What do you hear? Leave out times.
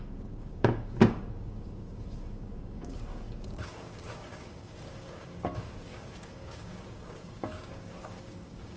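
Cooking in an enamelled cast-iron pot.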